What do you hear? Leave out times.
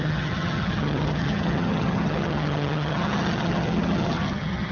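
Walkera QR X350 quadcopter's brushless motors and propellers buzzing in flight, the pitch rising and falling as the throttle changes.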